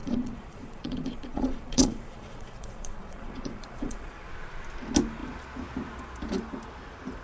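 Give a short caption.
Small metal clicks and knocks as a lathe's front toolpost block is handled, set onto the cross slide and worked by its handle.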